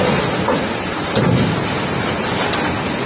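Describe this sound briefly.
Canter dump truck's engine running while the hydraulic hoist holds the bed up to tip a load of soil.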